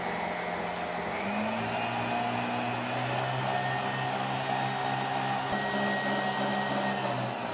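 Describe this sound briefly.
Stand mixer motor running with its wire whisk beating eggs and sugar until pale and fluffy.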